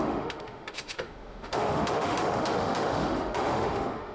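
Semi-automatic pistol fired in rapid succession, roughly three shots a second, each crack ringing in the enclosed range. The string stops about three seconds in and the echo fades.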